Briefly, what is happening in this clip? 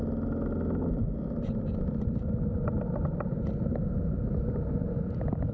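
A motorbike engine running steadily while riding along a road, with wind rumbling over the microphone, and small clicks and rattles.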